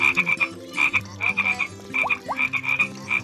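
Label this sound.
frog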